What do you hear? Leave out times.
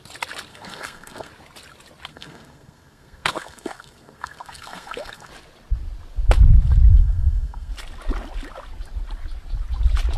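Hands pulling and digging taro from soil and plants: scattered rustles, snaps and soft knocks.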